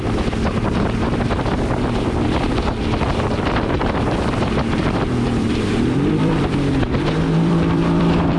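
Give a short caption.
2022 Yamaha EX Sport WaveRunner's 1049 cc three-cylinder four-stroke TR-1 engine running under way, with wind buffeting the microphone and water rushing past the hull.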